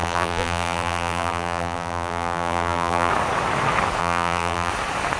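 Small waves washing onto a sandy beach, with wind rushing over the microphone; the surf swells for a couple of seconds near the middle.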